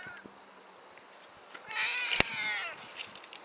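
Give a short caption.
Cat meowing.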